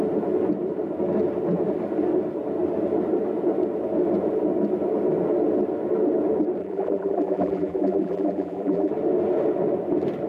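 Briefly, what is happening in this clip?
Steady rumble and hiss of an Amtrak passenger train running on the rails, heard from inside the coach.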